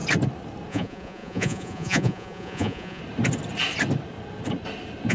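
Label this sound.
train wheels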